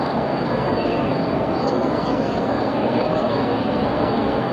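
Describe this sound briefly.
Distant Slovenian class 664 diesel locomotive, with its EMD two-stroke engine, running towards the listener with a freight train, its drone growing steadily louder as it approaches. Birds call over it, one with an evenly repeated high note.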